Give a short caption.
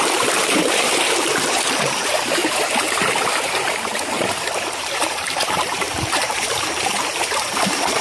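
Water sloshing and trickling as a plastic bag of bait mix is dipped and worked in the lake at a rocky edge, with small waves lapping against the stones.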